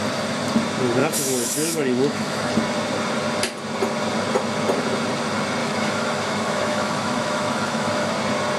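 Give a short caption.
Milling machine spindle running with a drill bit boring into an aluminium part held in a vise.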